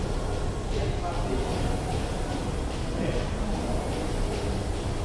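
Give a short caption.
Air-resistance rowing machine whooshing in a steady rhythm.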